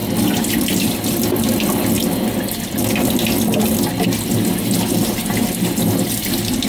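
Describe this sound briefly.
Kitchen tap running into a sink, with water splashing and a few light clicks.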